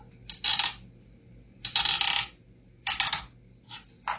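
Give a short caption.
Hands handling small plastic laptop parts, the ThinkPad's cooling fan with its cable and tape.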